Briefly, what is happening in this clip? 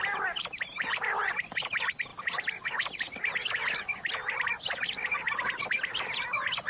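Common quail calling in a recorded quail-hunting call track: many rapid, overlapping calls in a dense, continuous chatter.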